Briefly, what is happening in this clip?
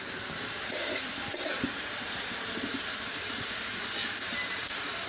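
Chopped onions frying in oil in a metal pan, a faint, steady sizzle, with a few brief scrapes as a metal spatula stirs them.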